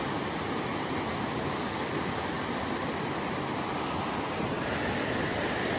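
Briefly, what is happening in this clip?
Fast-flowing stream rushing over a small cascade and rocks, a steady rushing of water.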